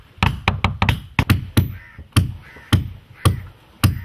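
Wooden mallet knocking repeatedly on a wooden tool to hammer a sewn boat's coconut-fibre lashings tight against the plank hull. About two sharp strikes a second, in an uneven rhythm.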